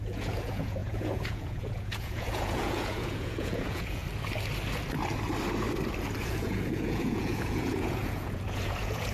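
Wind rumbling on the microphone over small waves lapping at a pebble shore, with a few sharp clicks.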